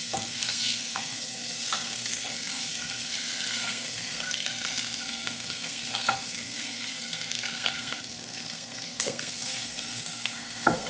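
Whole boiled eggs sizzling in shallow oil in a non-stick frying pan on a low flame, a steady hiss. A wooden spatula knocks and scrapes against the pan a few times as the eggs are turned.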